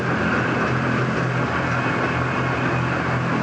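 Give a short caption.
SR.N4 hovercraft's gas-turbine engines and air propellers running steadily under way, heard on board as a continuous drone with a low hum.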